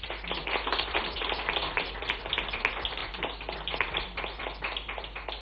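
A small group of people applauding, starting shortly after the beginning: a dense, uneven patter of hand claps.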